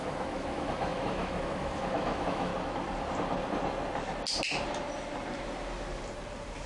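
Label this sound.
clicker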